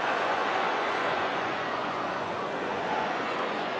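Football stadium crowd noise: a steady, even hum from the stands with no distinct cheer or chant.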